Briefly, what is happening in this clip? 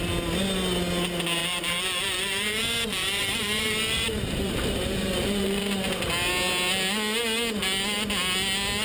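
A KZ2 shifter kart's 125cc two-stroke engine is heard up close at racing speed. Its pitch rises under acceleration and drops back again and again through the corners of the lap.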